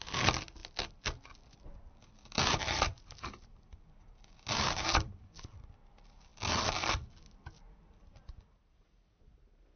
Sound of a knife cutting an onion